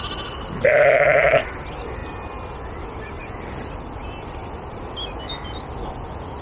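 A sheep bleating once, a short wavering call about half a second in, over faint outdoor background noise.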